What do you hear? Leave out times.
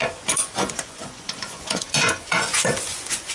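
Hand-held abrasive stone scrubbed over the rusty table of a bench drill press to take off the rust.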